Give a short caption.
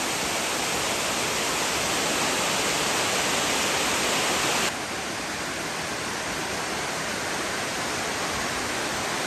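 Jermuk waterfall and the river below it, water rushing steadily.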